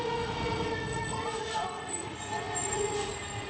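Fire engine siren holding one long tone that slowly falls in pitch as it winds down, with faint voices beneath it.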